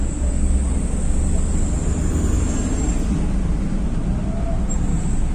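Steady road-traffic noise: a low rumble of vehicle engines and tyres in city traffic.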